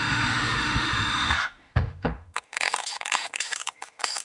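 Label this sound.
cordless drill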